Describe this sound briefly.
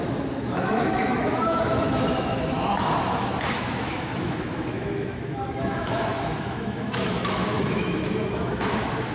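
Badminton rackets striking a shuttlecock in a doubles rally.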